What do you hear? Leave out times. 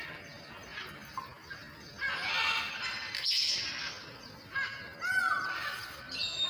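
Birds calling on and off: short harsh calls.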